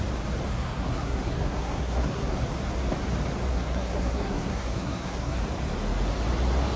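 Steady rushing noise of floodwater churning in rapids below a bridge, mixed with the low rumble of a car driving across, the rumble strongest near the end.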